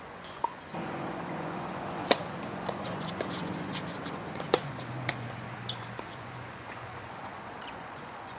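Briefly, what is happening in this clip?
Tennis rally.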